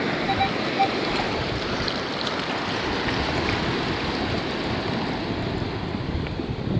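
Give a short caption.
Surf washing in around wading boots in shallow water, with wind on the microphone.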